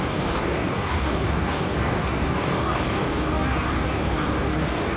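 Steady, even rumbling background noise, heaviest in the low end, with no single sound standing out.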